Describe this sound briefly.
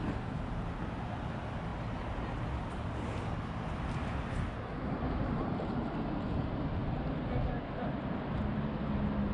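Steady city street noise of road traffic passing on a multi-lane roadway, with people talking nearby.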